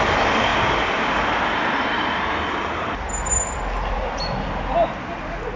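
Outdoor rushing noise of traffic, slowly fading, with a low rumble coming in about halfway and two short high chirps near the end.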